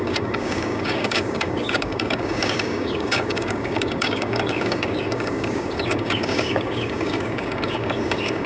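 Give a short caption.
Small irregular metallic clicks and scrapes as a loosened front-seat mounting bolt is spun out of the seat rail by hand, over a steady low background hum.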